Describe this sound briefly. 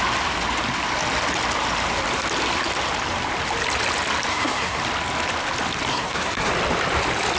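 Steady outdoor hiss like running or lapping water.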